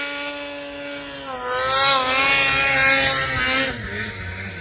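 Snowmobile engine running at high revs, steady at first, then wavering in pitch and getting louder in the middle as the machine works through deep snow, before fading; the sound cuts off suddenly at the end.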